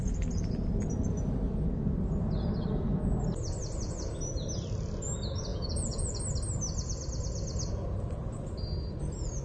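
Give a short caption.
Garden birds singing, with several runs of rapid, evenly repeated high notes, over a steady low outdoor rumble.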